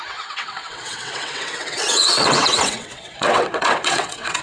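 Radio-controlled truck running with a rushing noise, then a loud wavering high-pitched squeal for about a second. It is followed by a sharp crack and several smaller clattering knocks as the truck hits the ground.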